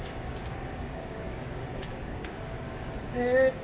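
Steady low background hum with a few faint ticks of a screwdriver working the screws on a checkout conveyor's side cover. Near the end a short vocal sound, louder than the rest.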